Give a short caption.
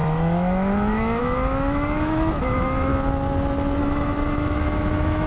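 Honda CB1000R inline-four engine accelerating through the gears.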